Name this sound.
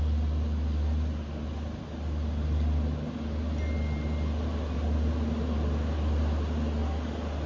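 machine hum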